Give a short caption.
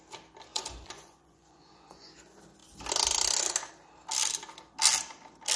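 Ratchet wrench worked back and forth on a bolt of a motorcycle frame.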